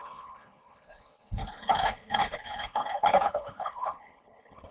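KitchenAid stand mixer running with a shredder attachment, its motor a faint steady whine. About one and a half seconds in, a run of irregular knocks and clatters sounds for a couple of seconds as a block of cheese is fed into the attachment's plastic hopper.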